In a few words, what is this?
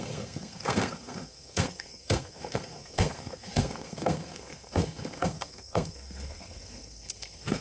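chopping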